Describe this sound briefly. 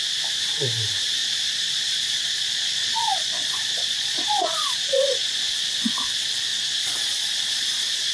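Steady high drone of insects.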